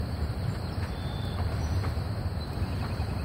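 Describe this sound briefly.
Outdoor riverbank ambience.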